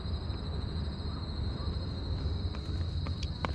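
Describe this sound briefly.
Wind rumbling on an action camera's microphone outdoors, over a steady high-pitched hum.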